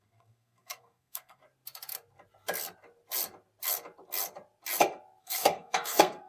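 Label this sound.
ratchet wrench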